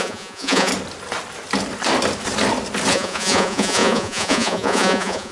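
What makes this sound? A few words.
knocking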